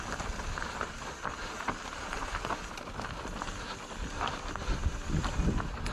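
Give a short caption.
Mountain bike riding downhill over loose, stony singletrack: tyres crunching over the ground, the bike rattling, scattered sharp clicks and knocks, and a steady low rumble.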